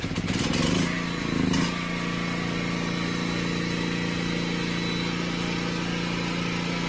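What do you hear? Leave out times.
Mytee Escape electric truck mount starting up.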